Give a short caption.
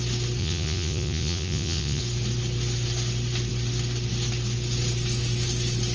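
Sausage sizzling and crackling steadily in a frying pan on the stove, over a steady low hum.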